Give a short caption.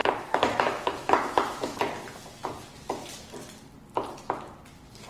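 A utensil stirring chopped jalapeño into a bowl of chunky guacamole, with wet squishing and quick irregular clicks and scrapes against the bowl.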